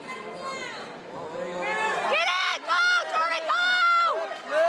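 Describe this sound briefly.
Spectators cheering in a gym.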